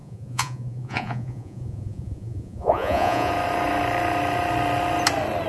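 Electric skateboard's dual brushless DC hub motors spinning the wheels under the remote's throttle: a few light clicks, then about halfway through a whine that rises quickly, holds steady for a couple of seconds, and winds down after a sharp click near the end as the brake is applied.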